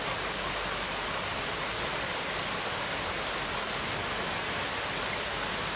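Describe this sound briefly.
Steady rain falling, a recorded rain ambience track playing as background.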